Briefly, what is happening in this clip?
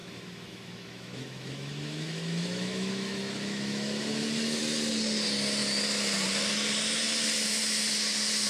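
Turbocharged diesel pulling tractor run at full throttle down the track.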